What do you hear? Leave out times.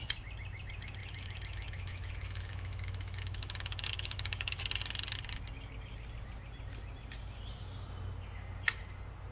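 Outdoor background with a steady low rumble.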